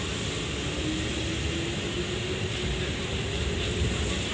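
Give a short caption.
Nishitetsu electric commuter train pulling in alongside the platform: a steady rumble of wheels on rail.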